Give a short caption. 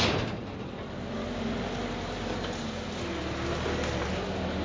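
A John Deere skid loader's diesel engine runs steadily, its pitch rising and falling as the grapple works.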